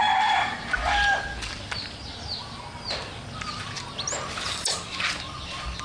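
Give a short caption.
Scattered faint animal calls: short squeaks and chirps.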